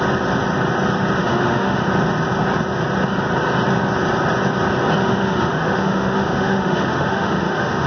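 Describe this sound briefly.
Laser engraving machine running as it etches a picture into granite: a steady, unchanging whir and hum.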